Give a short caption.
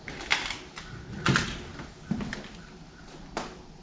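Footsteps on a littered, fire-damaged floor.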